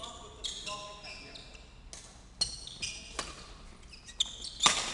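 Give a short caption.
Badminton rallies: sharp racket strikes on the shuttlecock, coming at irregular intervals, with players' voices calling out now and then between shots.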